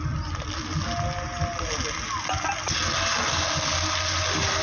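Marinated chicken pieces sizzling as they go into hot oil and fried onions in a clay pot and are stirred with a steel spoon. A few clicks of the spoon against the pot come first, then the sizzle grows much louder about three seconds in.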